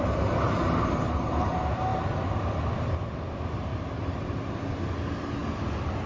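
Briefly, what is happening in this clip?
Light rail train pulling away past the platform.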